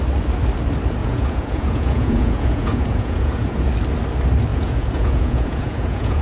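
Steady rain falling, with single close drops tapping now and then, over a low rolling rumble of distant thunder.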